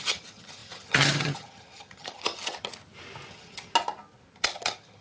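Soft rustling of banknotes and a purse being turned over in the hands, with several sharp little clicks near the end.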